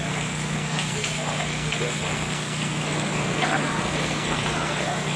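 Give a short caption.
A pump engine runs steadily, feeding fire hoses whose water jets spray with a constant rushing noise. Scattered voices of firefighters and bystanders come and go over it.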